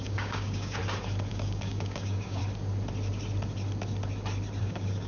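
Stylus writing on a tablet screen: handwriting strokes heard as a string of faint ticks and light scratches, over a steady low hum.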